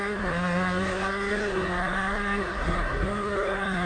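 Honda two-stroke shifter kart engine heard on board, running hard at racing pace. Its pitch holds fairly steady, with brief dips a few times as the throttle comes off for corners.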